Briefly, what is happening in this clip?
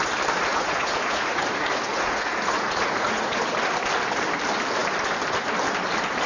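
An audience applauding, many hands clapping steadily and loudly.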